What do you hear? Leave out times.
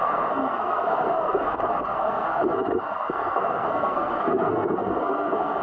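Muffled underwater water noise picked up by a submerged camera: a steady rush with irregular low gurgles and bumps.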